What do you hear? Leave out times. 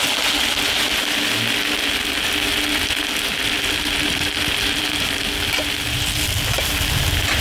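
Spicy chicken and cabbage (dakgalbi) sizzling steadily in a cast-iron skillet.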